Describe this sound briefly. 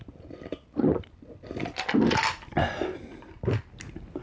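Close-up gulping and swallowing of a strongly carbonated barley soda from a glass of ice: a long run of separate gulps and wet mouth sounds.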